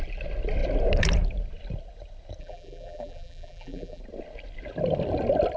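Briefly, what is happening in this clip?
Muffled underwater sloshing and gurgling of sea water, heard with a GoPro submerged, swelling and fading as the camera moves.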